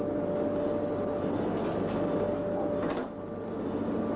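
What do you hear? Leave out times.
Cab interior of British Rail Class 87 electric locomotive 87033 running along the line: a steady whine over the continuous rumble and clatter of the wheels on the rails.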